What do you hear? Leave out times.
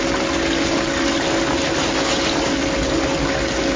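Water pouring and trickling steadily through a Gold Cube vortex sluice lined with a micro mini Dream Mat, over the constant hum of the small pump that feeds it. The setup is running smoothly.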